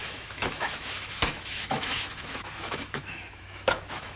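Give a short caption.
Scattered footsteps and knocks of people moving about a room.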